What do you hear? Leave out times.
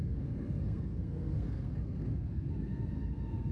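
Boeing jet airliner's engines at takeoff thrust, a loud steady roar heard from inside the cabin as it rolls down the runway, lifts off and climbs.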